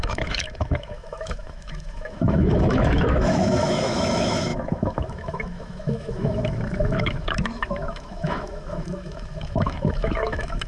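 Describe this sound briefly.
A scuba diver breathing through an Atomic regulator underwater.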